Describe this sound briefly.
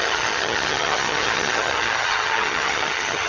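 Several stripped-down combine harvesters racing over a dirt track, their diesel engines running hard. The engine noise is loud and steady, with no break.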